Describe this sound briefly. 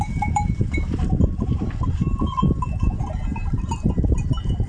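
A large flock of sheep moving past close by, the bells on the animals clinking in short, irregular rings over a steady low rumble.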